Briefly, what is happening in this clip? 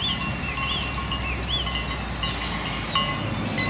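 Bells on a grazing flock of sheep and goats tinkling and jingling continuously as the animals move and feed, many small bells ringing at once.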